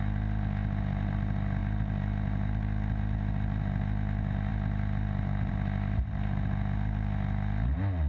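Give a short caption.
Model aircraft's O.S. 55 AX two-stroke glow engine idling steadily, heard up close from the plane itself.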